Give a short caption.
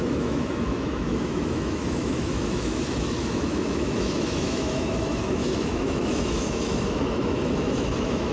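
N700A Shinkansen trainset pulling out and accelerating alongside the platform: a steady rumble of wheels and running gear that grows gradually louder as it picks up speed.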